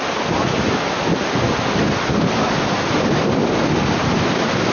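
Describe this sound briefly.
A waterfall plunging into a rock pool, a steady rushing roar of falling water, with wind and spray buffeting the microphone.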